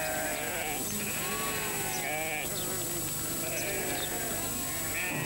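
Sheep bleating several times, each call short and wavering.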